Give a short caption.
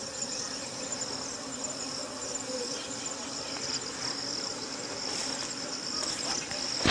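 Honeybees massed at beehive entrances buzzing, with a steady, high, flickering insect chirring over the low hum.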